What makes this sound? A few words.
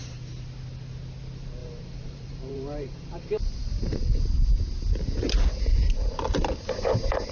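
golf club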